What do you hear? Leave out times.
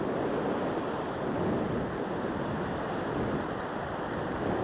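Ocean surf washing and breaking over a rocky shore platform: a loud, steady rush of water with no single crash standing out, mixed with wind buffeting the microphone.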